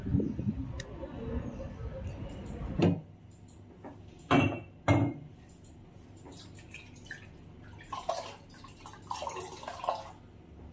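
Low outdoor background rumble that cuts off about three seconds in. Two sharp knocks follow, then water splashing and dripping into a glass bowl as a wet cleaning cloth is wrung out.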